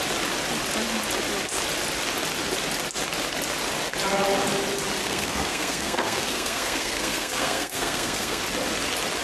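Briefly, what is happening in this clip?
Steady rain falling on surfaces, an even hiss.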